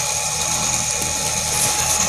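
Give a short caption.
Winch on the front of an off-road Jeep running steadily under load, reeling in its cable to drag a fallen fir tree off the road, with a steady mechanical whine.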